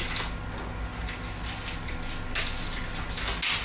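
Papery skin of a garlic bulb crackling as the bulb is pressed open and its cloves pulled apart by hand: a few brief rustling crackles, the loudest near the end.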